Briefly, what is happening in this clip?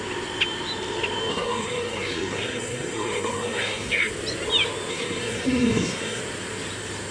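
Natural field ambience with many birds calling: short, scattered chirps and whistles over a steady background hiss.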